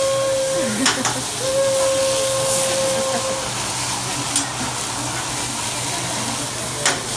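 Food sizzling steadily on a hot teppanyaki griddle while fried rice and vegetables are stirred, with three sharp clicks of the metal spatula against the steel plate. A steady high held note sounds twice in the first half.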